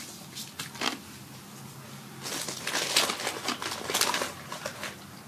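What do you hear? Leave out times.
Crinkling of a snack wrapper being handled, with scattered crunches and clicks.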